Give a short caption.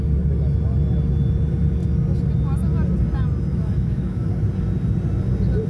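Cabin noise of a Fokker 100 airliner taxiing: a steady low rumble of its jet engines and airframe, with passengers' voices talking in the background.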